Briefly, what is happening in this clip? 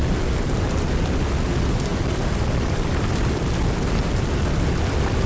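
A loud, steady rushing noise with a deep rumble underneath, unchanging throughout: a masking track of the kind laid over the hidden affirmations of a subliminal.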